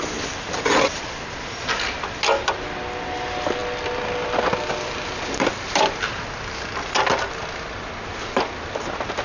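Snow roof rake being worked along a snow-covered roof, its long pole and head knocking sharply against the roof edge every second or two, with the soft scrape and fall of pulled snow between the knocks.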